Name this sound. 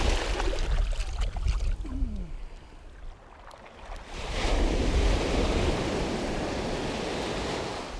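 ocean waves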